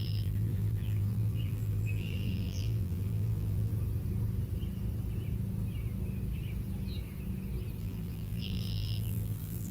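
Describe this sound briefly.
Steady low hum of honeybees around an open hive, the pitch wavering now and then as bees fly close.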